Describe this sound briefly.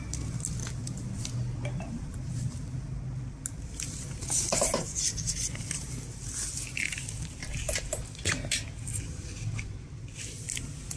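Scalpel blade scraping crumbly debris off a thickened fungal toenail: short, scattered scrapes and clicks, a few louder ones, with glove rustling. A low steady hum runs underneath.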